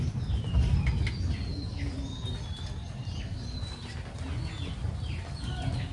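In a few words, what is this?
rooster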